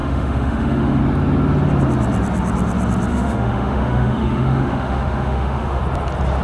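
Airbus A320neo jet airliner on final approach, its engines giving a steady low rumble with a hum whose pitch drops slightly about one and a half seconds in.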